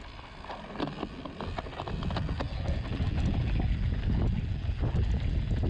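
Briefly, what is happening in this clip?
Wind buffeting the microphone on a fast mountain-bike descent, with the bike rattling and knocking over a bumpy grass trail.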